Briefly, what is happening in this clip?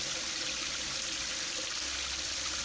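Small stream of water spilling over a low concrete weir and splashing steadily into a shallow pool below.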